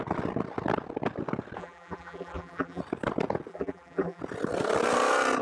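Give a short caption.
Dodge Challenger's V8 exhaust under hard acceleration, starting abruptly and crackling.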